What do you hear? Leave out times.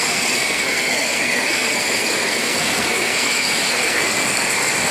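Freight train cars rolling past close by: a steady, loud rush and rattle of steel wheels on the rails, with a steady high whine over it.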